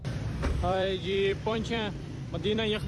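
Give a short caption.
Street traffic noise, with a man's voice speaking over it.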